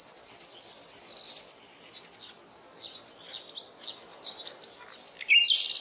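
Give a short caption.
Songbirds singing: a string of short, high phrases built of fast trills and repeated notes, with pauses between them.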